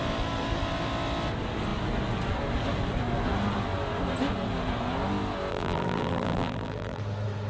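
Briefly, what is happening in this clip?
Race car engine heard from inside the cockpit at full throttle.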